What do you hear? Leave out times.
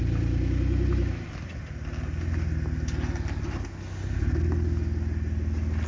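Jeep engine crawling at low speed over rock, its revs swelling and easing again and again. There are occasional knocks and scrapes.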